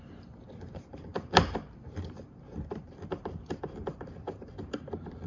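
Phillips screwdriver working a screw out of a car's inside door handle recess: a run of small irregular clicks and ticks of metal on metal and plastic, with one louder click about one and a half seconds in.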